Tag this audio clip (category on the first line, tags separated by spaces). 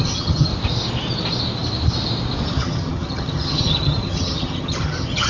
Soundscapes > Nature
nature field-recording park outdoors spring birds